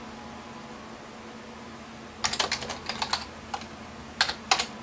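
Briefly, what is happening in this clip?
Computer keyboard being typed on: irregular runs of keystroke clicks, with a couple of short pauses. A faint steady hum runs underneath.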